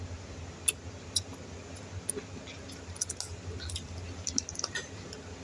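Close-up chewing with wet mouth clicks and smacks from eating chicken feet, scattered sharp clicks at about one second and a second in, then a busier run of them from two and a half to four and a half seconds in, over a low steady hum.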